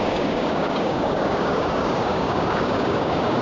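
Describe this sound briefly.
Fast mountain-stream rapids rushing steadily, a dense hiss of white water.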